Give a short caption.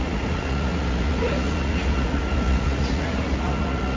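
Cabin noise of a Linkker LM312 battery-electric bus under way: a steady low rumble with a faint steady high whine.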